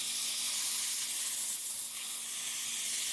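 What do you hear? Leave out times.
Central Machinery 20-pound sandblaster's nozzle blasting media against rusty steel: a steady, high hiss of compressed air and grit.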